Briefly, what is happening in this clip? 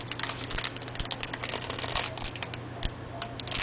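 Packaging crinkling and rustling as it is handled.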